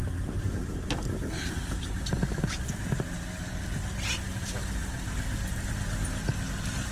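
A boat's engine running steadily with a low drone, with a few light clicks and knocks scattered through it.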